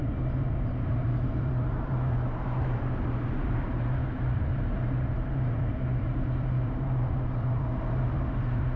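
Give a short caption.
Steady running noise of a ride at constant speed along a street.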